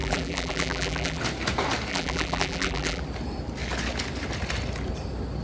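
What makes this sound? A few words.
tapping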